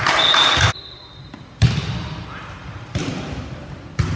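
A volleyball being struck by hand during a rally: three sharp slaps about a second apart, the first the loudest, echoing in the gym hall. Players' voices call out just before the hits.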